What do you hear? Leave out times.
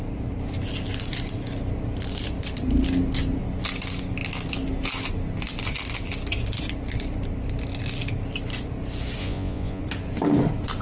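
Parchment paper baking cup crinkling and rustling as it is folded and creased by hand.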